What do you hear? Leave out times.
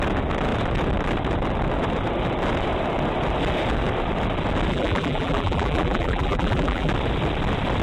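Heavy wind buffeting on the microphone held out of a moving train's window, mixed with the train's running noise, loud and nearly constant.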